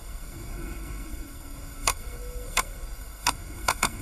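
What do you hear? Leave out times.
Computer mouse button clicking: a few single clicks.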